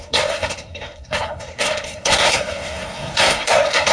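Sharp metallic clicks and clacks, about half a dozen at uneven intervals, of Xtenda-Leg ladder leg levelers on an aluminium extension ladder being pushed down by foot and latching.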